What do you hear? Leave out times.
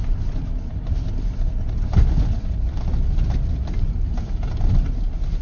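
SsangYong Rexton Sports Khan pickup driving off-road.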